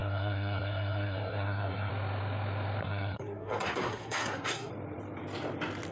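A steady low electrical hum for the first half, then a metal spatula scraping and clicking against a foil-lined baking tray, the foil crinkling in short bursts.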